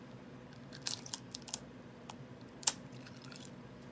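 Roasted seaweed snack sheet being bitten and chewed: a run of short, crisp crunches about a second in, and one sharper, louder crunch near three seconds in.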